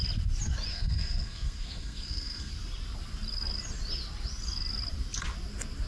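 Outdoor ambience of birds calling in trees: a short high trill repeating about once a second, small chirps between, and a lower wavy call near the end. Low rumbling knocks in the first second and a half and two sharp clicks about five and a half seconds in.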